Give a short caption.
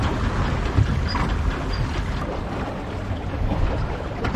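Water washing along the hull of a small wooden sailing dinghy under way, with wind buffeting the microphone in a steady low rumble.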